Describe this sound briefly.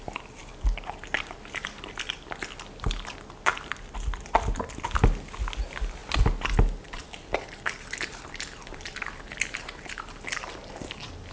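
A kitchen knife cutting dragon fruit on a wooden board.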